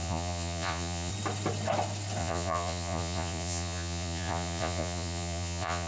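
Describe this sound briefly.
Hotpoint Aquarius WMF520P washing machine drum turning slowly through its wash, with a steady hum and irregular sharp clicks and clunks, the noise of a faulty drum spider.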